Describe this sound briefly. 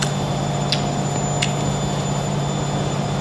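A steady low hum, as of a motor or appliance running.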